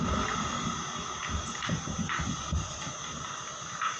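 Motorcycle rolling slowly to a stop, with a faint steady hum and several low irregular thumps, and a few sharp clicks around two seconds in and near the end.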